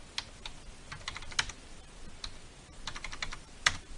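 Computer keyboard typing: scattered single keystrokes, then a quick run of several keys near the end.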